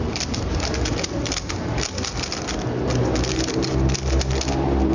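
Rapid, irregular clicking and clacking of a MoYu Weilong WR M 2020 magnetic 3x3 speedcube being turned at full speed during a timed solve. This is the noisier-turning cube of the two being compared.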